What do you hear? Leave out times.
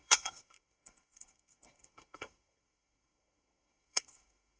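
Gritty potting mix crumbling off an oak seedling's roots and pattering into a stainless steel bowl. After a short pause, three sharp snips of scissors trimming the roots.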